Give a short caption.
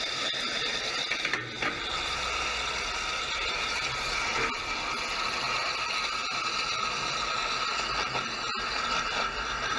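Nitro-fuelled amateur rocket engine firing on a test stand.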